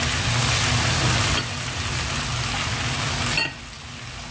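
Pork, carrot and potato filling sizzling in a hot pan just after a splash of water is added to cook it through. The sizzle is loudest for the first second and a half, then eases, and drops off abruptly about three and a half seconds in.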